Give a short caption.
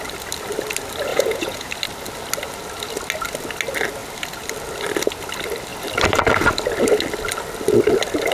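Muffled water gurgling and sloshing around a camera recorded underwater, with scattered faint clicks.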